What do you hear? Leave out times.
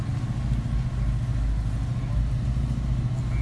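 A Fiat 131 rally car's engine idling steadily, a low even running note with no revving.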